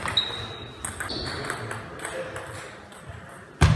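Table tennis ball clicking off the rackets and table during a rally, with a couple of short high squeaks. A sudden loud thump comes near the end.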